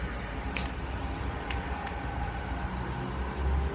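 Three short clicks as the sections of a metal telescopic monopod are twisted and pulled out to extend it, over a steady low hum.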